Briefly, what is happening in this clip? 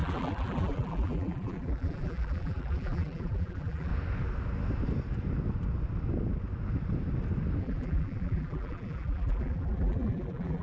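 Wind buffeting the microphone of a camera on a moving velomobile, a loud steady rumble.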